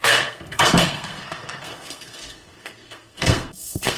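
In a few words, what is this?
door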